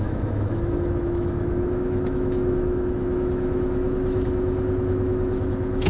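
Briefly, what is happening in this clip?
Truck engine running while driving, heard from inside the cab: a steady low rumble with a held engine tone.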